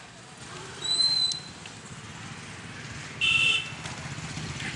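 Street traffic: a steady low rumble with two short high-pitched tones, one about a second in and a brighter one about three and a half seconds in.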